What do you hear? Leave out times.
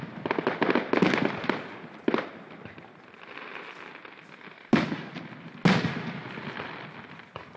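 Aerial fireworks shells bursting.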